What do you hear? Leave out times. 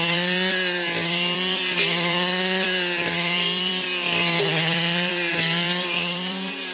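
Two-stroke brush cutter running at high revs.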